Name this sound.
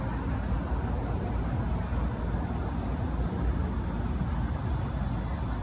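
cricket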